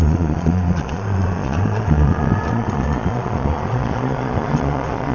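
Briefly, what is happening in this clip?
Royal EV electric golf cart accelerating.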